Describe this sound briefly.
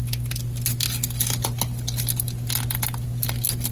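Origami paper being folded by hand: soft crinkles and small clicks as the fingers crease and press small flaps, scattered irregularly throughout, over a steady low hum.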